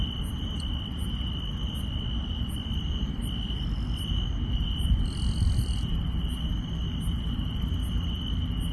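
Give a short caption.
Night grass insects, crickets, trilling without a break at one steady high pitch, with a faint regular ticking higher up and a low rumble underneath.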